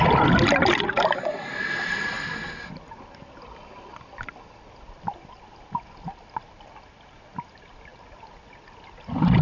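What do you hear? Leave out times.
Scuba diver breathing through a regulator underwater.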